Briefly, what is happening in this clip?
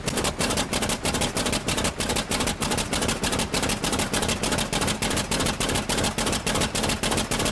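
North American T-28 Trojan's radial piston engine being started.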